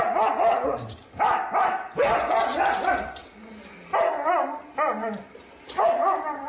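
Siberian husky 'talking' angrily: about six separate outbursts of howl-like vocalizing and barks, their pitch bending up and down, with short pauses between them.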